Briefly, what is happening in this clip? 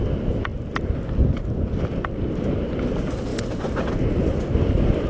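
Mountain bike riding fast down a dry dirt trail: a dense rumble of tyres over the ground with wind buffeting the microphone, and scattered sharp clicks and rattles from the bike and stones.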